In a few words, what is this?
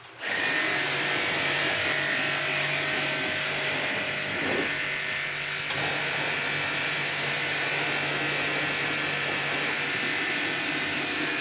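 pressure washer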